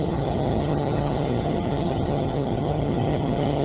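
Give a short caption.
Heavy surf breaking and washing over a rocky shore ledge: a steady, low rushing noise of big waves and whitewash.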